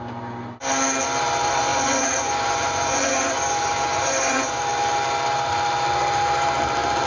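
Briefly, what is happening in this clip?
TAIG CNC mill cutting aluminum with a quarter-inch two-flute high-speed steel end mill: the spindle whines steadily over the cutting noise.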